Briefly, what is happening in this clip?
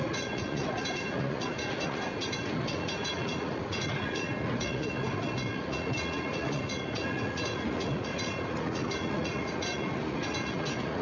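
Steam excursion train rolling by on the rails.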